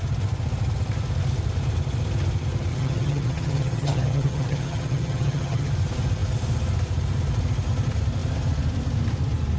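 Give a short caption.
Motor vehicle running, heard while riding in it: a steady, loud low engine and road rumble.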